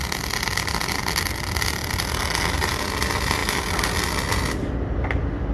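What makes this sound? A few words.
MIG welder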